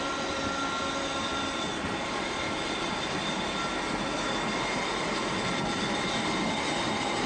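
Steady whine and hum of train machinery as a Class 139 Parry People Mover railcar approaches slowly on the single-track branch, with a single clunk about five and a half seconds in.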